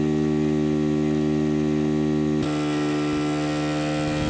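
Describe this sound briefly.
Homebuilt single-cylinder engine running at a steady speed of about 4,500 rpm on a water-cooled friction-brake dynamometer, an even, constant hum.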